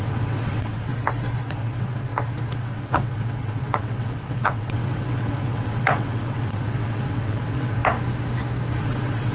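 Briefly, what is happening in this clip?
A chef's knife slicing through a block of acorn jelly (muk) and knocking down onto a cutting board: about ten separate taps at uneven intervals, the later ones louder, over a steady low hum.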